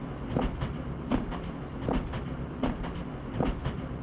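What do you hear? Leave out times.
Train running along the track, its wheels clicking over the rail joints in a steady, even rhythm over a continuous low rumble.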